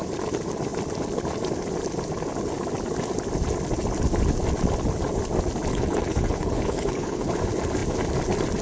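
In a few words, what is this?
bubbling liquid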